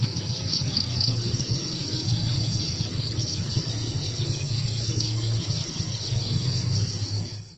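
Insects chirring steadily in the trees, a dense high-pitched buzz with a low rumble beneath it; the sound cuts off abruptly near the end.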